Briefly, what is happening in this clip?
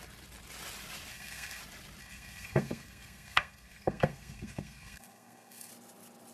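Gimbap being made by hand on a wooden cutting board: crackly rustling of plastic food-prep gloves and laver sheets, and a spatula scraping rice across the seaweed.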